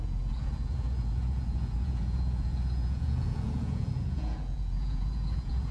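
A large truck engine running with a deep, steady rumble that swells briefly about halfway through.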